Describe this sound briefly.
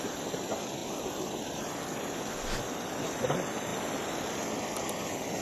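A steady rushing noise with no clear pitch, with a few faint brief voices under it.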